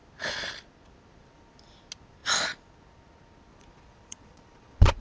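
Two short breathy vocal sounds from a person, then a loud thump near the end.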